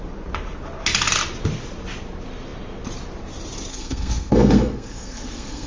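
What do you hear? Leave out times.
Coins dispensed by a motor-driven coin mechanism, dropping and clattering into a small clear plastic tray. There are three separate clatters.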